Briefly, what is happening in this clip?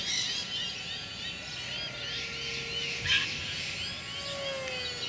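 The small electric motor and three-blade prop of an E-flite UMX F4U Corsair RC plane whining overhead, its pitch slowly rising and falling as it flies about, with birds chirping in quick repeated calls.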